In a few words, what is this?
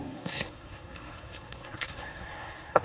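rooster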